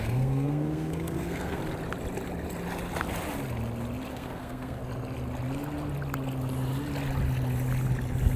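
An engine droning steadily at a low pitch, rising a little in the first second and wavering slightly later on.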